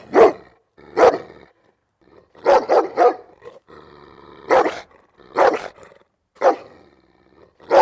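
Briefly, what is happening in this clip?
A dog barking.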